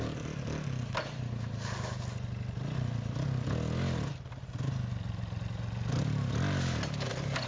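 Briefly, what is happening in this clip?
TVS Apache motorcycle's single-cylinder engine running and revving up and down as it is ridden, with a few sharp knocks and clatters from the bike.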